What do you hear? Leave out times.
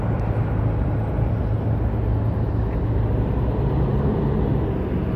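Diesel engines of semi trucks pulling flatbed trailers, running steadily as they pass, a low even drone.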